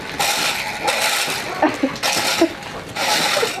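A metal leaf rake scraping over packed dirt and straw in about four sweeping strokes.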